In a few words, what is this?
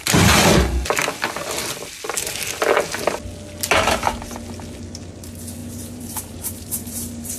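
food preparation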